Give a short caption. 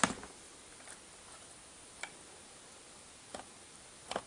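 Spring-loaded wire strippers snapping shut and pulling the insulation off a thin mains wire.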